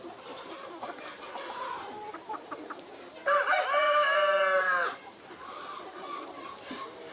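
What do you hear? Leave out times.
A flock of chickens clucking and chattering.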